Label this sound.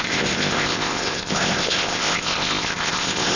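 plastic bag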